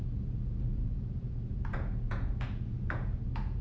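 Ping pong ball clicking off paddles and the table in a table tennis serve and rally: a faint click at the start, then a quick run of about seven sharp clicks in the second half. A steady low hum runs underneath.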